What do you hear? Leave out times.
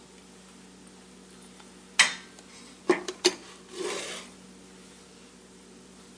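Small glass bowls clinking as they are picked up and stacked in a drawer.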